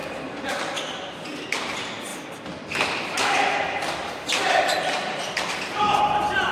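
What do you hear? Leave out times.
A hard pelota ball is struck by bare hands and smacks off the walls and floor of an indoor trinquet court during a rally, giving a run of sharp impacts that echo in the hall. Voices call out between shots.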